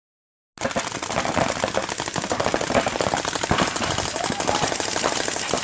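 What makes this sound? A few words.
paintball marker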